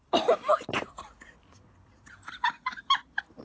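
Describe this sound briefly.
A concrete paving block repeatedly slammed down on a toy train coach on a concrete pavement.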